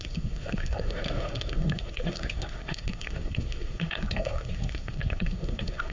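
Water around a submerged camera heard underwater: a muffled low rumble with many scattered sharp clicks and crackles.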